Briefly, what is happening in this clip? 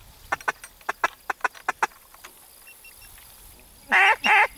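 Duck quacking.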